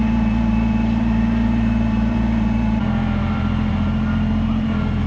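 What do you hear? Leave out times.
Compact loader tractor's engine running steadily, its pitch jumping abruptly to a new steady speed a few times.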